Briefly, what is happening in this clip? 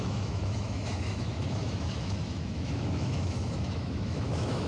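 Double-stack intermodal freight train's well cars rolling past close by: a loud, steady rumble of steel wheels on rail.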